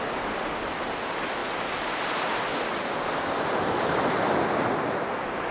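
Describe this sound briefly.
Ocean surf on a beach.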